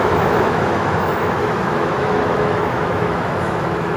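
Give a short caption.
Steady road traffic noise from the bridge's roadway.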